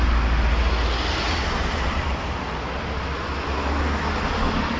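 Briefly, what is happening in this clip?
Road traffic on a city street: a few vehicles pass close by one after another.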